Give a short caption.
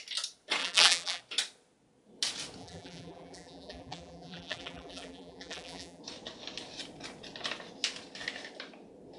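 Thomas & Friends Minis plastic blind bag crinkling loudly as it is squeezed and torn open by hand, a dense crackle of many quick bursts.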